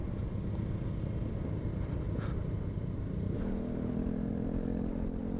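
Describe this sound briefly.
Honda TMX 125 motorcycle engine running on the road, with heavy wind rumble from riding. The engine's steady note rises out of the wind in stretches.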